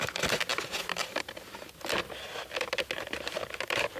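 A dry stick scraping and clicking as it is pushed through the bottom of a birch bark basket, with the bark crackling and rustling; one sharp click about two seconds in.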